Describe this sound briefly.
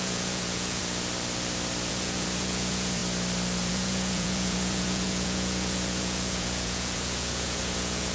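Steady hiss with a low electrical hum underneath: recording noise, with no distinct sound events.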